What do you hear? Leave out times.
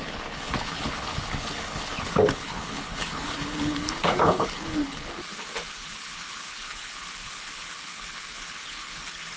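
Buffalo-meat curry frying in a pan with a loud, steady sizzle, with light knocks of a utensil in the pan.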